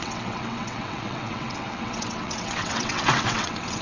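Chopsticks lifting and stirring sauce-coated jajangmyeon noodles in a plastic takeout container: faint wet, sticky sounds, with a run of small clicks and squelches from about halfway in.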